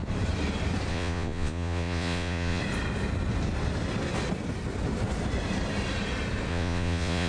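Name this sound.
freight train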